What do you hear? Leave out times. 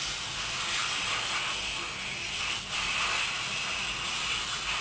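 Air hissing steadily out of a 30-inch latex balloon as it deflates.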